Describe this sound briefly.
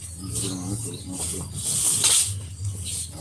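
Small birds chirping in the background, with low voices and a few sharp knocks.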